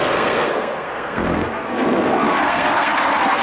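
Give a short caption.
Panavia Tornado jet with its twin RB199 turbofans flying past.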